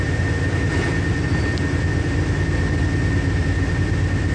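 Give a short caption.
Engine and road noise heard from inside a LiAZ-5292.65 city bus under way.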